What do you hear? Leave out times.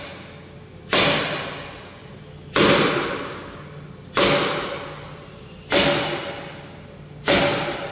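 A forearm striking a 'Kamerton Shilova' makiwara (striking post) in forearm-conditioning drills.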